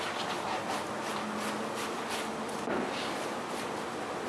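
A trigger spray bottle of soapy water is squirted once, about three seconds in, as a short sharp spritz. Between the squirts a clay bar rubs faintly over the wet paint of a car hood.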